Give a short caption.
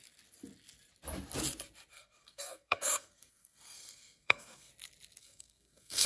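Kitchen knife cutting through a bundle of garlic chives on a wooden chopping board: irregular slicing strokes and knocks of the blade on the wood.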